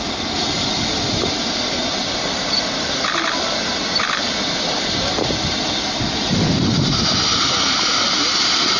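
GWR Castle class 4-6-0 steam locomotive standing in steam, its safety valve hissing steadily as steam escapes from the boiler. The hiss grows louder about two-thirds of the way through.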